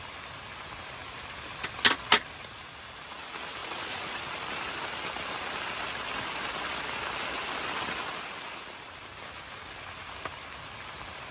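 Steady rain falling, a constant hiss. Two sharp clicks come close together about two seconds in. In the middle, a rushing swell rises and fades over about five seconds.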